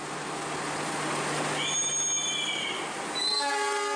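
Railway station platform noise with a steady low hum, a high squeal of about a second around two seconds in, then a train horn sounding about three and a half seconds in and held past the end.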